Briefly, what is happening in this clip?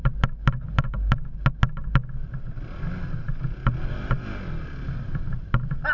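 ATV (quad) engine running as the machine is ridden over a dirt trail, its pitch rising and falling as the throttle is worked, with frequent sharp knocks and rattles from bumps.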